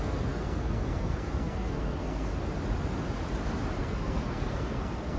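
Strong storm wind blowing, a steady, deep rush of noise.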